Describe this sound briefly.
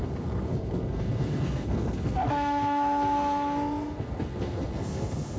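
A passenger train running on the rails, heard from the open doorway of a moving coach: a steady rolling rumble with rail-joint clicks.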